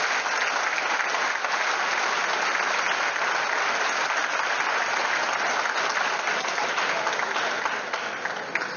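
Audience applause, steady and sustained, dying down near the end.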